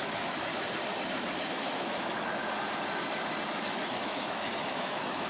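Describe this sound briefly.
Norfolk Southern freight train's tank cars and coil cars rolling past at speed.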